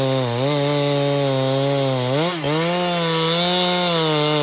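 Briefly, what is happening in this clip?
Husqvarna 395XP two-stroke chainsaw cutting through a large trembesi log at full throttle, its pitch sagging and recovering as the chain bites into the wood.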